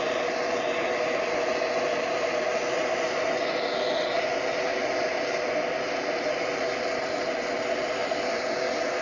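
Oxy-fuel torch flame burning with a steady rushing noise as it heats a ceramic melting dish, preheating it before borax glaze goes on.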